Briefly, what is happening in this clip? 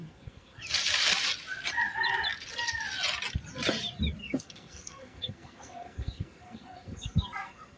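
Chickens.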